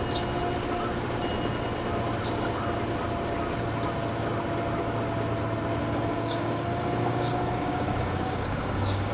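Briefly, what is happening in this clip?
Steady, high-pitched chorus of cicadas in the trees.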